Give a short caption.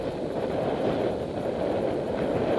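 Steady rushing noise of riding a road bicycle: wind over the microphone with the hum of moving along the road, even throughout.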